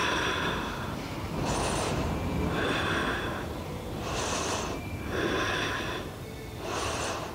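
A woman's slow, deep breathing, faint: about four unhurried breath cycles, each a soft hiss in and a hiss out.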